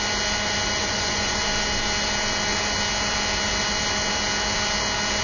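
Steady hiss with a constant low electrical hum and faint steady tones, unchanging throughout, with no distinct event standing out.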